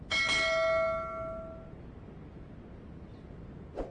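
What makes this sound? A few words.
metal clang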